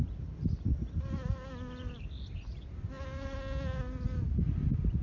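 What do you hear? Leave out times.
Honeybees buzzing in flight among flowers.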